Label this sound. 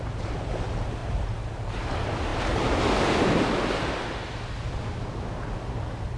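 ocean surf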